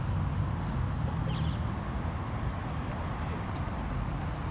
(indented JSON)
{
  "title": "Heemraadssingel, Rotterdam, Netherlands - Birds at Heemraadssingel",
  "date": "2022-01-18 14:00:00",
  "description": "A very active group of different types of birds. It is also possible to listen to passersby walking on the wet gravel.",
  "latitude": "51.91",
  "longitude": "4.46",
  "altitude": "3",
  "timezone": "Europe/Amsterdam"
}